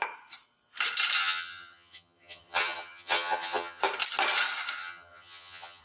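Steel chain and the metal hook and lever of a chain tensioner clinking and rattling as the tensioner is closed by hand, a rapid series of sharp metallic clinks.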